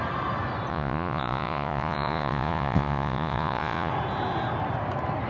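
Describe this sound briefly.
Ambience of a busy volleyball tournament hall: many voices talking and calling over one another, with scattered thuds of volleyballs being hit and bouncing across the courts.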